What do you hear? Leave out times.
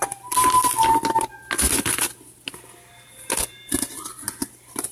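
Hands rubbing and smoothing sticky contact paper over a cardboard box: irregular rustling and crinkling strokes with short pauses between.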